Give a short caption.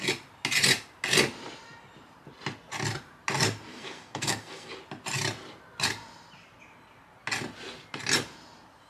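A knife cutting and scraping around the rim of a fluted metal tart tin, trimming off excess pastry, in a run of loud irregular strokes.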